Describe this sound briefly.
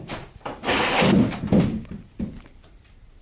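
Handling noise from brush painting on a gypsum-board frame.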